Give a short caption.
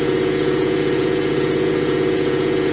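A steady low hum made of a few held tones, unchanging in level or pitch.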